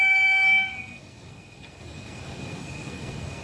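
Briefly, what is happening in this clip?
Railway level crossing audible warning alarm sounding, a steady high tone with a rapid repeating warble over it; the crossing's alarm is described as faulty.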